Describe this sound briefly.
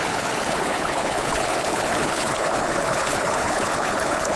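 Small mountain creek running steadily over a shallow cobble riffle into a pool, with a few faint ticks on top.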